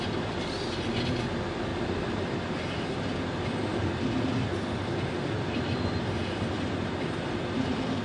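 Steady road noise inside a Ford Focus's cabin as it drives along a dirt-and-gravel road: tyres rumbling on the rough surface over the engine's hum.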